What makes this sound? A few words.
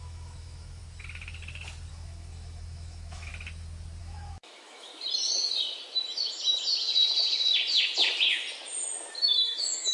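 bird nestlings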